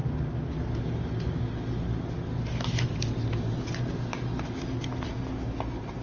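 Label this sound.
paper pages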